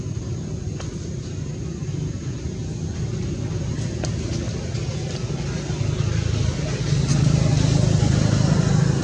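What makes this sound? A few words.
rumble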